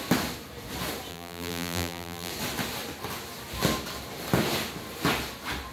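Plastic stretch wrap being pulled and torn off a wrapped package: crinkling and ripping in irregular bursts, a few sharper rips among them.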